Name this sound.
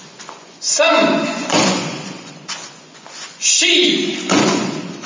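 footsteps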